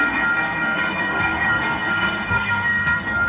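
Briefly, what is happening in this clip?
Railway level-crossing warning bells ringing steadily as a train approaches.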